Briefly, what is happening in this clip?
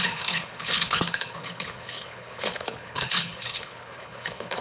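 Metal tongs clinking and knocking against a stainless steel pan and a steel pot as whole crabs are lifted and set into the pan, in irregular clicks and clatters. A low steady hum runs underneath.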